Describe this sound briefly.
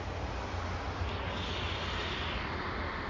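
Steady low rumble and rushing noise of a vehicle in motion, starting just after the opening moment.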